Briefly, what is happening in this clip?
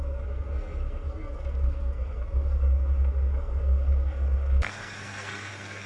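Small boat at sea heard across several cuts: a brief rush of wind and water, a quieter stretch.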